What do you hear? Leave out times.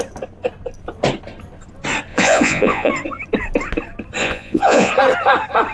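Men laughing hard in repeated, breathless bursts.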